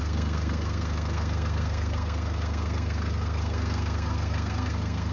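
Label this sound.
tractor engine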